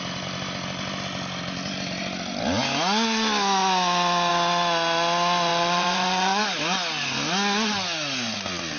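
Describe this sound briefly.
Husqvarna 560 XP two-stroke chainsaw cutting spruce logs.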